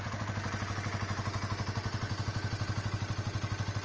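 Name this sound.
motorcycle engine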